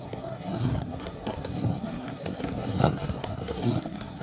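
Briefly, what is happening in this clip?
Plarail battery toy train running on plastic track, heard up close from a camera riding on it: a steady rattling whir from its motor and gears, with frequent clicks from the wheels over the rail joints.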